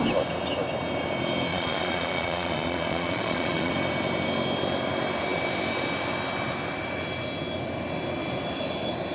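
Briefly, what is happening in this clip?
Fixed-wing aircraft engines running steadily, a continuous rushing noise with several steady high whining tones on top.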